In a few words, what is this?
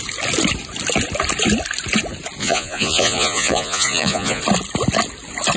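hatchet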